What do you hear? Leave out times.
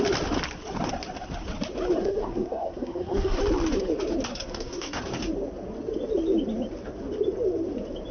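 Several domestic pigeons cooing continuously in low, rolling warbles, with sharp wing flaps now and then.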